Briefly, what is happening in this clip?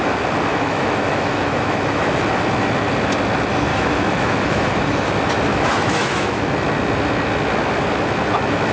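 Steady, loud drone of rooftop refrigeration and ventilation machinery running.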